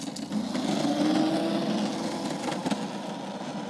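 A small go-kart's motor running as the kart drives past close by and then pulls away; its note rises slightly, is loudest about a second in, then fades.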